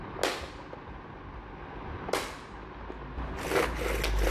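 Two sharp clicks as the plastic lid of a pull-string mini vegetable chopper is pressed home onto its locks. About three and a half seconds in, the freshly restrung cord is pulled out and the mechanism spins in a quick run of rattling pulses, about five a second, showing that the repaired cord and spring pulley work again.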